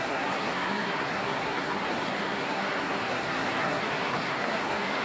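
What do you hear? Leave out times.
Rain pouring down steadily: a dense, even hiss with no change in strength.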